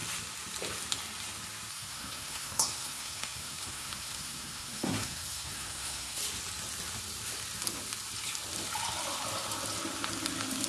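Diced potato sizzling in a hot black iron kadai just after a splash of water has gone in, stirred with a slotted steel spatula that clicks and scrapes against the iron. Two sharp metal clinks stand out, about two and a half seconds in and near the end.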